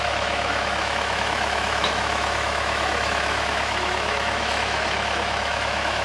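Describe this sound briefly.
Steady low mechanical hum, unchanging throughout, with a strong low drone and a steady mid-pitched tone above it.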